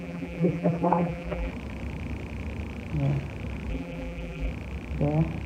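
A faint, steady high-pitched hum runs underneath, with a few brief spoken words on top and no clear handling noises.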